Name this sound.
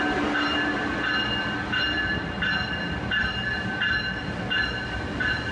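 train bell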